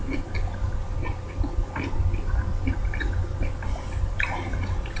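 Close-up chewing of orange segments: small, irregular wet smacks and clicks of the mouth, with one sharper smack about four and a half seconds in, over a steady low hum.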